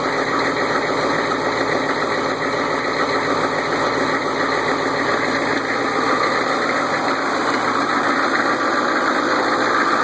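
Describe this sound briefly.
Peninsular Marine 6.5 diesel, a marinized 6.5-litre V8 diesel, running steadily, heard close up in the open engine compartment.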